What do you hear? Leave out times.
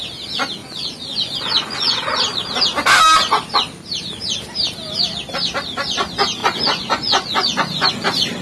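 Many short squeaky calls that rise and fall, repeated through the whole stretch, over a fast, high chittering.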